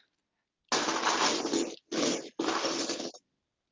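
Loose plastic LEGO bricks clattering as a hand rummages through a pile of them, in three bursts, the first the longest.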